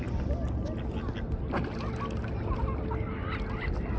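Mallards and mute swans calling at close range: a scatter of short calls that bend up and down in pitch, with one sharp click about halfway through, over a low rumble.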